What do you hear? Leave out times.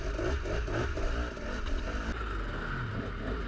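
Dirt bike engine revving up and down as the bike is ridden over rough ground, its pitch rising and falling again and again with the throttle.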